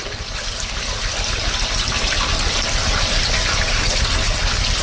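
Small mountain brook rushing over stones, a steady splashing hiss with a low rumble underneath, growing louder over the first couple of seconds.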